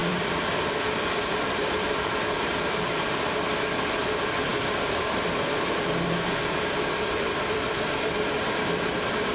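Steady machinery noise: a constant hiss with a steady hum, unchanging in level.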